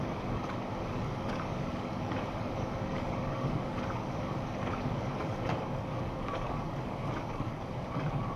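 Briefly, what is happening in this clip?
Steady road and engine noise inside a box truck's cab at highway speed, about 66–68 mph.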